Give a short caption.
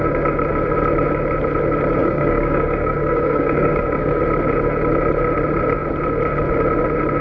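Polaris Sportsman 570 ATV's single-cylinder engine running at a steady cruise, with a steady whine over the engine and road noise.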